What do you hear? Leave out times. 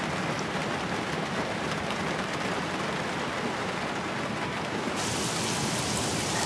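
Steady rain falling on a car's roof and windows, heard from inside the car.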